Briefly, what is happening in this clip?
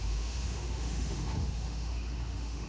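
Caterpillar 320D long-reach excavator's diesel engine running steadily while the long arm lowers its bucket into the canal.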